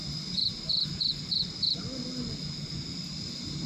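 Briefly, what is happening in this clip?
Crickets chirping.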